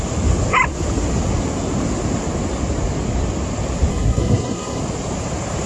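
A dog gives a single short, high yip about half a second in, over steady wind buffeting the microphone and breaking surf.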